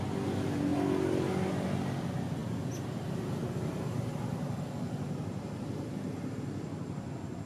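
A motor vehicle engine passing by: it swells to its loudest about a second in, then fades into steady background noise.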